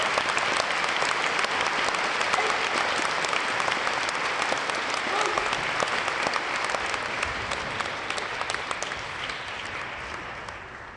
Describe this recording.
Surround audio. Zoom H2. Use Fraunhofer mp3s-player/plug-in for full surround playback: